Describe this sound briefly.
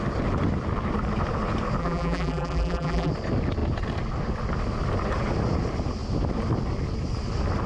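Continuous wind rush on the microphone of a Cube Reaction mountain bike riding a dry dirt trail, mixed with tyre noise on the loose ground and the bike rattling over bumps.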